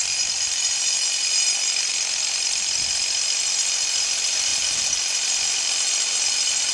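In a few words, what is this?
motor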